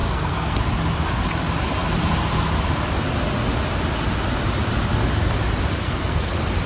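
Steady low rumble of street traffic and idling cars at a city intersection, with no sudden events.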